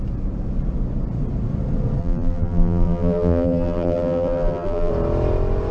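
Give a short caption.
A car's engine heard from inside the cabin at track speed: a steady low drone whose note climbs again and again as the car accelerates.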